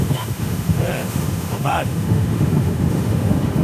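Wind buffeting the microphone over a steady rush of water past the hull of a Telstar 28 trimaran sailing at about six and a half knots.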